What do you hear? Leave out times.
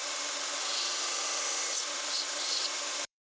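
Belt grinder grinding the shoulders of a bloom steel knife blade held in a carbide file guide.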